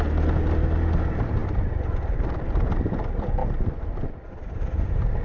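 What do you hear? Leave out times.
Bajaj Pulsar motorcycle engine running on the ride, mixed with deep wind and road rumble.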